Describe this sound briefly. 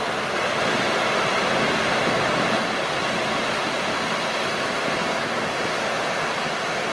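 A quadcopter drone's propellers and motors whining steadily, with a rushing hiss of air over them.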